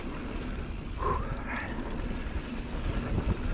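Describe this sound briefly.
Mountain bike ridden fast down a dirt and grass trail: steady wind buffeting on the microphone mixed with tyre noise and the rattle of the bike over rough ground.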